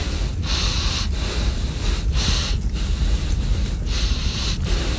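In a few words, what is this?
breathing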